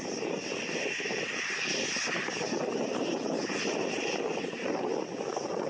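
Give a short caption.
Single-engine propeller plane running at idle on the ground.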